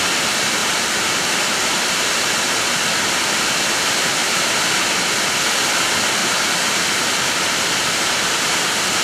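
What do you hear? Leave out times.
Waterfall on a mountain stream: water pouring and splashing in a steady rush.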